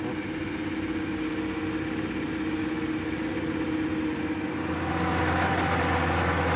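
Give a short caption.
The six-cylinder 6.8-litre diesel of a John Deere 6210R tractor runs steadily under load while pulling a five-furrow reversible plough through the soil.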